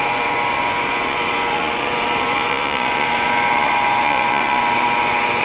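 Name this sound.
machinery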